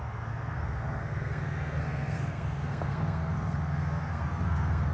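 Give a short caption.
A road vehicle's engine nearby.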